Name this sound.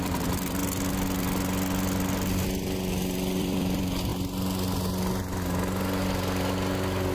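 lawn mower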